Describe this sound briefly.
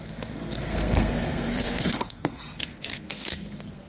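Metal mesh strainer holding graham cracker crumbs being handled: irregular light clicks and short scratchy rustles.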